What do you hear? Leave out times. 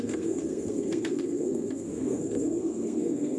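A flock of fancy pigeons cooing steadily, many voices overlapping, with occasional wing flaps and clicks as birds move and take off.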